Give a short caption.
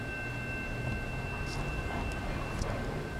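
Canadian National train rolling over the bridge with a low rumble and a steady high-pitched squeal of two or three tones from its wheels on the rails.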